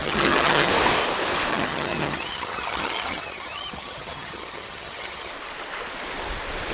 磯崎村, Fengbin Township - Small pier
Small pier, sound of water streams, The weather is very hot
Zoom H6 MS+ Rode NT4
Hualien County, Fengbin Township, 花東海岸公路